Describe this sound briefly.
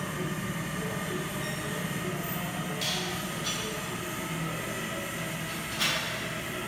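Steady mechanical drone of gym ambience, from running machines and fans.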